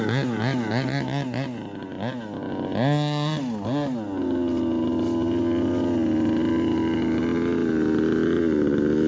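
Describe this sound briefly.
The two-stroke gas engine of a 1/5-scale King Motor T-1000 RC buggy idles steadily.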